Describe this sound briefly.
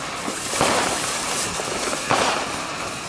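Fox Fireworks 'Voltage' fountain spraying with a steady loud hiss, with a few sharp pops.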